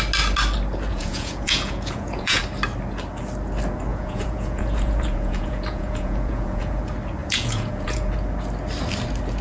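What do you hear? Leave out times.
Close-miked mukbang eating: chewing and biting food.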